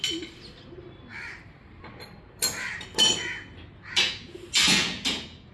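Birds calling: a string of short, harsh calls, growing louder and closer together in the second half.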